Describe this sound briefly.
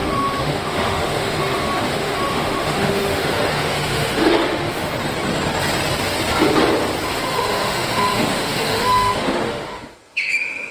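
Car-factory body-shop floor noise: a dense, steady machinery din with a few steady whining tones and occasional clanks as industrial handling robots work.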